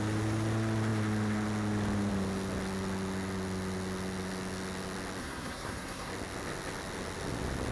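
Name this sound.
wind noise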